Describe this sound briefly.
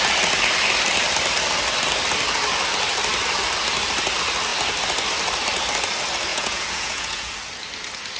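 HO scale model trains running past on double track, a steady rapid clicking rattle of wheels over the rail joints.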